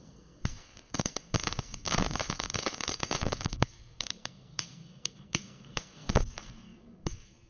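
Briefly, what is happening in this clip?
A firecracker stood upright in a log burning out instead of exploding.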